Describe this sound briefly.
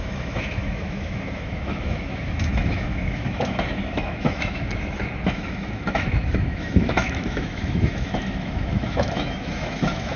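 Heritage railway train running along the track.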